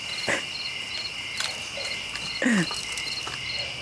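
Insects chirping steadily outdoors: a continuous high trill with a short chirp repeating about three times a second. A brief knock comes about half a second in, and a short falling voice-like sound about two and a half seconds in.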